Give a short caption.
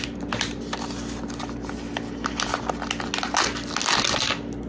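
A small Mini Brands wrapper being torn open and crumpled by hand: scattered crinkling and crackling.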